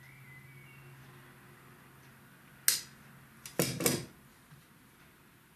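A spoon clinking against a dish: one sharp tap about two and a half seconds in, then a short clatter about a second later. A faint low hum runs underneath.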